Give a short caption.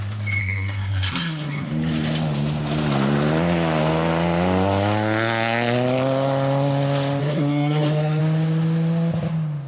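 Rally cars accelerating hard past on a gravel stage, engines revving up and down through the gears.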